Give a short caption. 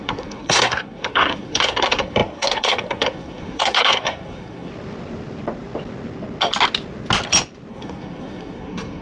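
Metal-on-metal clanks and knocks as steel clamps and a workpiece are set up on a milling machine table.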